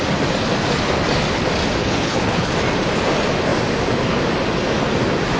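Freight cars of a mixed freight train rolling past, a steady rumble of steel wheels on rail.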